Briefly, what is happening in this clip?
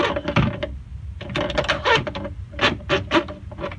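Irregular clicking and scraping of a magnetic pickup tool's metal rod probing down a car's air intake to retrieve a dropped turbo whistler, with a faint steady hum underneath.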